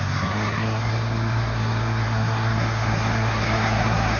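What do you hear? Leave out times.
Mahindra tractor's diesel engine working hard hauling a heavily loaded trolley.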